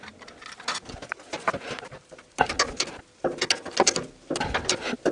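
Irregular metallic clicks and clinks of a socket and a long breaker bar being handled and fitted onto a sump-guard nut.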